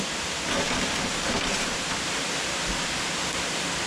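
A utensil clinking in a metal skillet twice, a little under a second in and again about a second later, over a steady rushing hiss.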